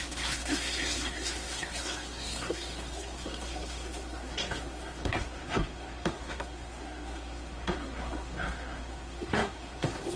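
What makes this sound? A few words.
liquid pouring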